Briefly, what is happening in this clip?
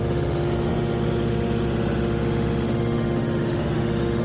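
Antonov An-2's nine-cylinder Shvetsov ASh-62 radial engine and propeller at takeoff power during the takeoff roll, heard loud from inside the cockpit.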